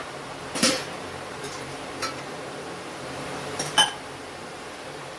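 Stainless steel kitchen vessels clinking and knocking as they are handled: a few separate knocks, the loudest about four seconds in, with a short metallic ring.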